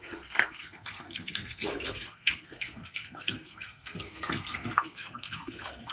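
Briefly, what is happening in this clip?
Piglets eating feed pellets, a dense, irregular run of crunching and smacking from their chewing snouts.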